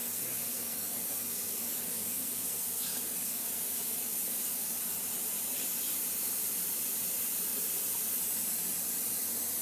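Steady workshop background noise: an even, unchanging hiss with a low hum beneath it.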